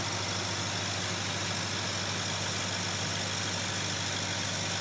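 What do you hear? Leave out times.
Engine of a portable band sawmill running steadily, with the saw not cutting: a constant low hum that does not change.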